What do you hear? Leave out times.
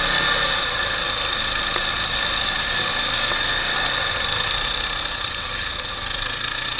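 ATV engine running at a steady speed under way, heard faintly as an even hum with a steady high whine and an occasional light tick.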